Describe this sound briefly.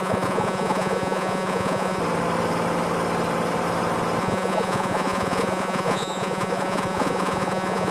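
A boat's engine running at a steady drone.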